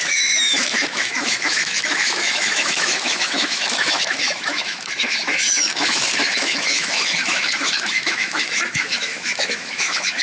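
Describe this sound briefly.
Mallard ducks quacking repeatedly, a steady run of short calls from several birds gathered for food.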